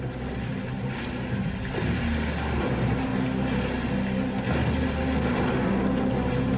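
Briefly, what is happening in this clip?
A film soundtrack heard through cinema speakers: a boat's engine running over the wash of the sea, growing gradually louder.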